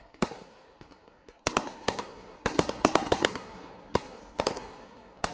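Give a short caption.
Fireworks: a rapid string of aerial shell bursts, sharp bangs one after another and sometimes overlapping, each with a fading tail.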